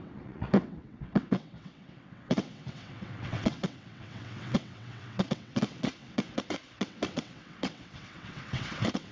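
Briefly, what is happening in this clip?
Fireworks display.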